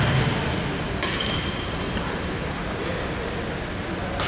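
Badminton rackets striking a shuttlecock in a rally: sharp hits at the start and about a second later, each with a brief high ring, then another hit near the end, echoing in a large sports hall.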